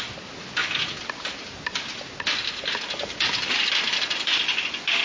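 Irregular metallic clicking and rattling of galvanised sheep hurdles, with the shuffling of hooves on wet ground, as a flock of sheep mills about in the pen.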